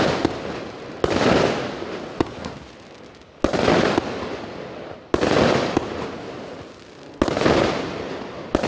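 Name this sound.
firework battery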